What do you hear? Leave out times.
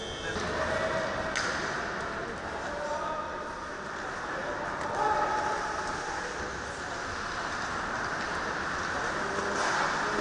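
Live ice hockey play in an echoing arena: a steady wash of on-ice noise, with indistinct shouts and voices of players and onlookers and an occasional sharp clack of stick or puck.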